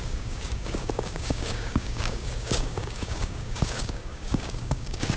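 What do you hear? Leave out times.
Footsteps crunching in snow, an irregular run of short steps as someone walks along.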